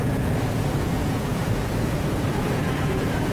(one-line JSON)
{"title": "Ascolto il tuo cuore, città. I listen to your heart, city. Several chapters **SCROLL DOWN FOR ALL RECORDINGS** - Terrace at sunset last April day in the time of COVID19 Soundscape", "date": "2020-04-30 20:25:00", "description": "\"Terrace at sunset last April day in the time of COVID19\" Soundscape\nChapter LXI of Ascolto il tuo cuore, città. I listen to your heart, city\nThursday April 30th 2020. Fixed position on an internal terrace at San Salvario district Turin, fifty one after emergency disposition due to the epidemic of COVID19.\nStart at 8:25 p.m. end at 8:58 p.m. duration of recording 33'33'', sunset time at 8:37 p.m.", "latitude": "45.06", "longitude": "7.69", "altitude": "245", "timezone": "Europe/Rome"}